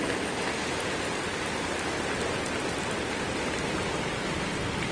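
Rain of a rainstorm falling steadily: a dense, even hiss with scattered faint drop ticks.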